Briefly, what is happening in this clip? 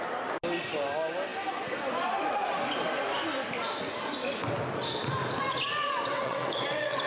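Live game sound in a high school gym: a basketball dribbling and bouncing on the hardwood court, with sneakers squeaking and players and spectators calling out and talking all through, echoing in the large hall.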